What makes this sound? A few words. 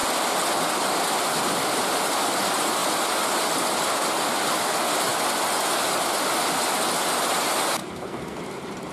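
hail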